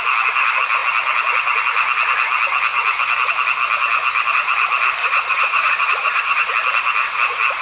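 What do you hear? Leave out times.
A chorus of frogs calling in rapid pulsed trills, the calls overlapping without a break.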